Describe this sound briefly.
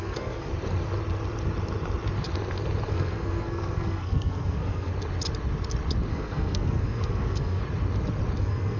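Onewheel Pint electric board rolling along asphalt: a steady low rumble from its hub motor and Craft & Ride Burris wheel on the pavement, with a faint higher hum that comes and goes.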